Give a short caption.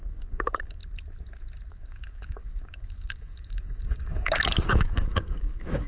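Water sloshing and gurgling close to the microphone.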